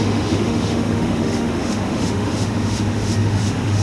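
Approaching Florida East Coast Railway diesel locomotives heard from a distance: a steady low engine drone. About one and a half seconds in, a rapid high chirping starts, about four chirps a second.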